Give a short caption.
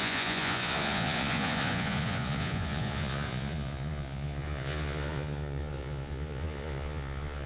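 Airbus A321-231 jet engines at takeoff power on the takeoff roll.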